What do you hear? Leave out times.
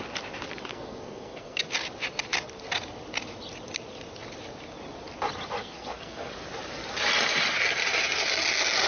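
Scattered light clicks and taps of lettuce being laid on a metal platter and a lemon being cut with a knife.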